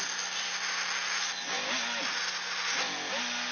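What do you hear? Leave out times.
Electric arc welding on a steel frame.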